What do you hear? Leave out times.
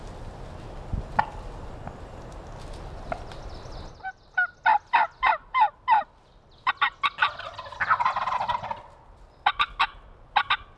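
Wild turkeys calling close by.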